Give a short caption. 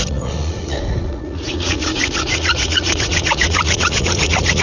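Hand-drill friction fire: a wooden spindle spun back and forth between the palms, grinding into the wooden fireboard in a fast, even rasping rhythm to burn in the pilot hole.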